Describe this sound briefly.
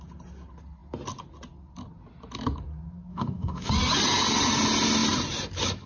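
Cordless drill/driver spinning a light switch's mounting screws into the wall box, in two short runs.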